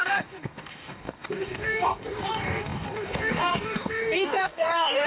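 Men's voices shouting and calling out on a playing field, several overlapping, with a few short knocks in between.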